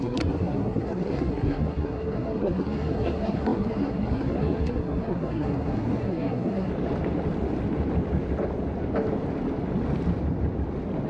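Steady wind buffeting the microphone over open sea, with a few faint clicks.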